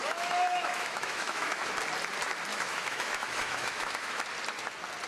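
Audience applauding: dense, steady clapping from many hands, easing off a little near the end.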